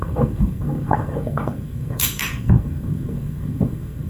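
A dog nosing and pawing around small metal tins on a rubber mat: faint soft taps and scuffs, two short sharp bursts a little over two seconds in, then a dull thump.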